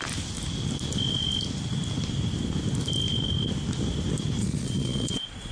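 Crickets trilling at one steady high pitch, louder in short stretches, over a low steady rumble.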